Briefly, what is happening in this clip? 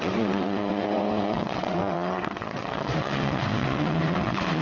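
Rally car engines revving hard as several cars pass one after another on wet tarmac, the pitch climbing and dropping repeatedly through gear changes and throttle lifts. The first car is a Honda Civic hatchback accelerating away.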